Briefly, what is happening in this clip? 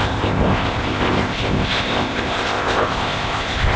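Volvo Penta 4.3-litre V6 stern-drive engine of a small speedboat running on choppy water, under heavy wind noise on the microphone.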